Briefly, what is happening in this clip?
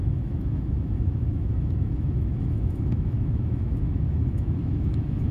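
Steady low rumble of cabin noise inside an Airbus A350-1000 on final approach, from its Rolls-Royce Trent XWB engines and the airflow, heard from a window seat over the wing.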